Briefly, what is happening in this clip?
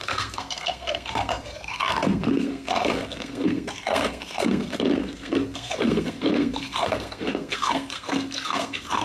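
Clear ice cubes being bitten and chewed.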